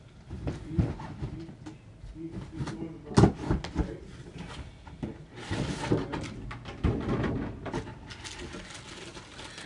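Handling of a sneaker box and unwrapping a shoe: scattered clicks and rustling of plastic and paper wrapping, with a sharp knock about three seconds in.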